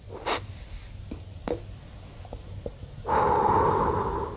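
A person's long exhaled breath about three seconds in, fading away, over faint, evenly repeating cricket chirps, with a few soft clicks before it.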